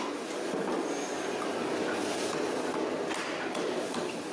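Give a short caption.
Irregular sharp metallic knocks and taps, like hammer blows, over a steady background noise.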